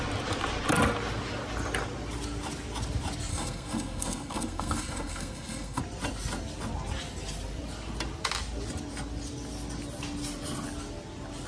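Hand tools working on a rusty sheet-metal fog machine switch panel: a sharp snap about half a second in as pliers pull at a switch's wire connector, then light metal scraping and small clicks as a screwdriver pushes on the switches, with another sharp tick past the middle.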